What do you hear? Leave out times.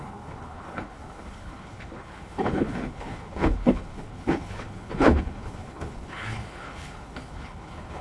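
Goose Gear storage platform panel being lowered and fitted into a Jeep Wrangler's cargo floor: a series of knocks, scrapes and clunks as it is set down and shifted into place.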